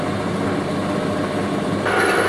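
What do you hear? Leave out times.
Metal lathe cutting a steel tube.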